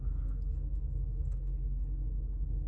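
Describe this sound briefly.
Steady low rumble of a running car heard from inside the cabin, with a faint steady hum. A few faint clicks of someone biting and chewing food sit on top.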